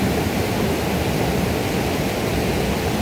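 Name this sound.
river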